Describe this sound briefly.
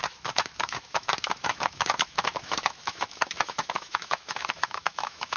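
Hooves of a carriage-horse team clip-clopping on an asphalt road in a quick, steady patter.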